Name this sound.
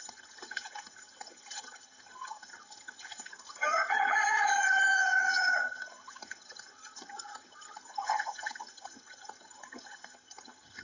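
rooster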